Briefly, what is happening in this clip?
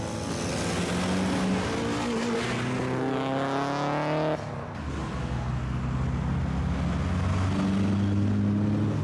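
Modified Japanese performance cars, Mitsubishi Lancer Evolutions among them, accelerating hard away one after another. Each engine note rises in pitch, drops at a gear change and climbs again, several times over.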